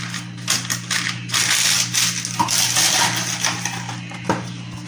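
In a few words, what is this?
plastic bag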